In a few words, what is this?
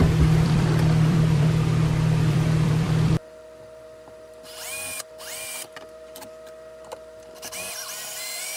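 drill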